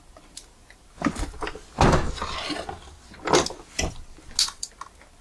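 Scattered wooden knocks and clunks with some rustling as a plywood leather-moulding mould is squeezed under a hand-lever clicker press and pressed down. The loudest knock comes about one and a half seconds in.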